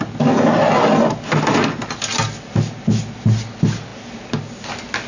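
Graphite pencil scratching around the inside of a plastic circle template as a circle is traced on paper, followed by a series of short light knocks and clicks, about two a second, as the template is handled and lifted away.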